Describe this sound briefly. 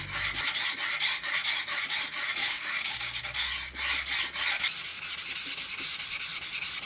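Plane iron being honed on a wet sharpening stone.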